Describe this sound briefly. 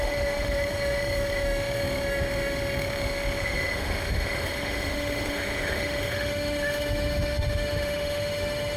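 Vertical mast personnel lift being raised: its electric-hydraulic pump motor runs with a steady, even hum while the telescoping mast extends.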